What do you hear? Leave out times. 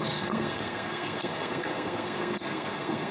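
Bread slices frying in hot ghee in a pan, a soft steady sizzle, broken by a few sharp clinks of a utensil against the pan.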